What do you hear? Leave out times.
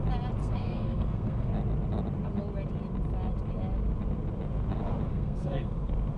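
Steady tyre and engine rumble of a car being driven, heard inside the cabin.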